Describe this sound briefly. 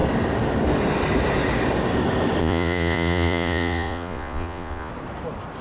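An electric train running at a station platform.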